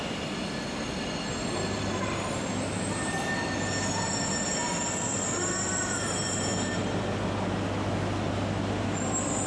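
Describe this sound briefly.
Shinkansen train running through the station, growing steadily louder.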